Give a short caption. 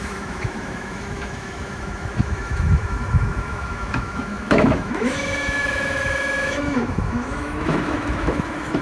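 Hyundai 18BT-9 electric forklift working, its electric motors whining up and down in pitch as it drives and lifts.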